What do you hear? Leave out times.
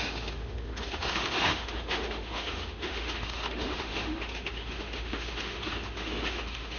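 Plastic candy and snack packets crinkling and rustling as they are handled and set out on a table, a steady run of small crackles.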